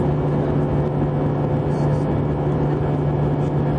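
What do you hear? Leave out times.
Steady in-flight cabin noise of an Airbus A320-family airliner: the drone of jet engines and rushing air, with a constant low hum and a few fixed higher tones.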